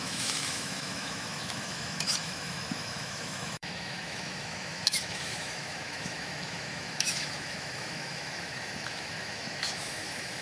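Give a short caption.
Pot of soup boiling: a steady bubbling hiss with scattered sharp pops and clicks.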